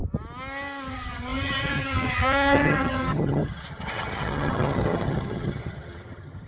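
Snowmobile with a Straightline Performance ultralight aftermarket muffler at full throttle. Its engine holds a high, wavering pitch for about three seconds, then drops into a rougher rushing sound that fades as the sled passes and moves away. The can is loud enough to distort the camera's audio.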